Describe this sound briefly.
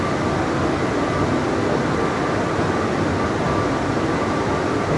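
Water streaming steadily down a tall indoor water wall, a continuous even rush of falling water.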